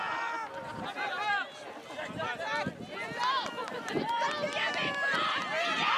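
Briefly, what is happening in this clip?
Rugby players and sideline spectators shouting calls across an open field during play, several voices overlapping.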